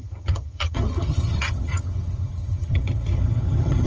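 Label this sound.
car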